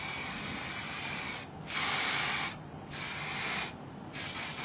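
Aerosol hairspray hissing in bursts: one long spray of about two seconds, then three shorter sprays with brief pauses between them, the second the loudest. This is the final coat to hold a backcombed hairstyle in place.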